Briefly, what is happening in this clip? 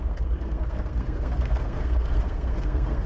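Vehicle cabin noise on a dirt road: a steady low rumble of the engine and the tyres on the gravel surface, with a few light knocks.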